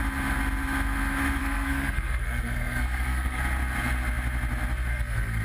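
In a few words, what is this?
engine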